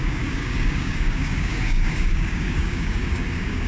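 Steady low mechanical rumble under an even airy hiss, the drone of machinery heard in an airport jet bridge.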